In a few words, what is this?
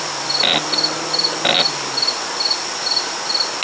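cricket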